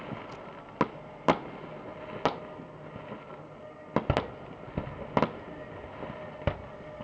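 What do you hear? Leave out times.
Aerial fireworks display.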